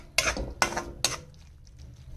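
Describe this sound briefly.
Metal spatula scraping and clinking against a metal kadhai as a wet onion-tomato masala is stirred.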